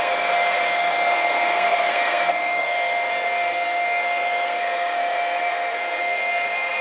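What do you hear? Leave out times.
Small electric water transfer pump starting up and running with a steady whine while pumping liquid ballast through a hose into a tractor tire.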